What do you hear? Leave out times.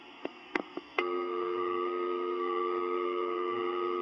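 Answering machine playing back recorded incoming messages from its cassette.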